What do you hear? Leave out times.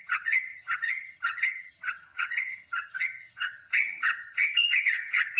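Yellow-vented bulbul (trucukan) singing in 'ropel' style.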